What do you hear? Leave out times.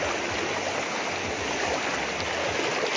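Shallow forest stream running over rocks, a steady rushing wash of water.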